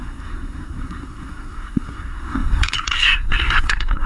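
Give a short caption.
Water splashing and sloshing as a largemouth bass held by the lip at the surface is released and kicks away, in two bursts.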